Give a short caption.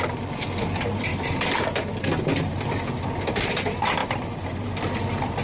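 Half-scale bowling pinsetter cycling.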